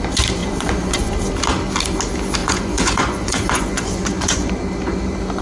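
Small, irregular metallic clicks and taps of a precision screwdriver and screws against the hard-drive bracket and aluminium case of a MacBook Pro, as a long screw is taken out.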